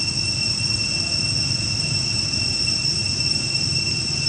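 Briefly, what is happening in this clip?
Steady, high-pitched drone of cicadas, an even whine held throughout, over a low rumbling background noise.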